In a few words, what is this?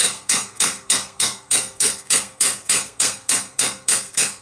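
hammer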